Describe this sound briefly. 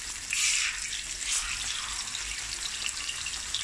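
Snoek pieces sizzling as they fry in hot oil, a steady hiss while more pieces are laid into the pan.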